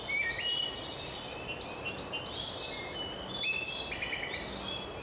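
Several birds singing, a busy run of overlapping chirps and whistles over a faint steady outdoor background.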